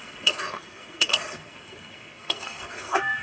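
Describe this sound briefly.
Metal spatula stirring and scraping through cabbage, potatoes and fried prawns in a metal wok, with scattered clanks against the pan over a faint sizzle.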